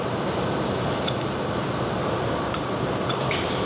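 Steady rushing background noise, like a ventilation fan, with a few faint clicks as a chromoly rod end is turned on the threaded 7075 aluminium body of a toe arm.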